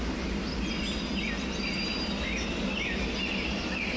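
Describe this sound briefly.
Outdoor nature ambience.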